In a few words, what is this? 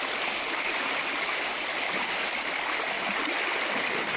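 river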